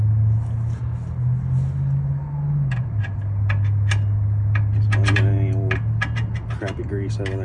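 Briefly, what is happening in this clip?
A rag rubbing and wiping over a greasy steel wheel spindle, in short scratchy strokes.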